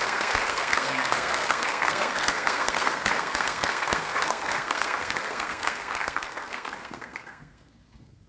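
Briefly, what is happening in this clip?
Audience applauding.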